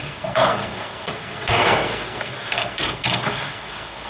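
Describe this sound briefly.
Metal clunks and clicks from a steel common rail injector clamping device as its head is swung on the vertical shaft and its clamp is worked.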